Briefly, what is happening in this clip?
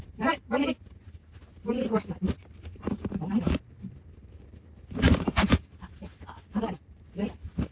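Manual Stanley staple gun firing staples through upholstery fabric into a chair seat board.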